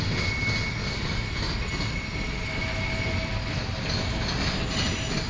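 Freight train of intermodal container cars and autoracks rolling past close by: a steady rumble of steel wheels on rail, with clacking over the joints and a thin high wheel squeal that comes and goes.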